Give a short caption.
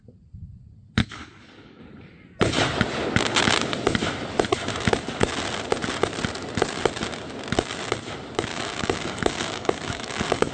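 Aerial fireworks: a single bang.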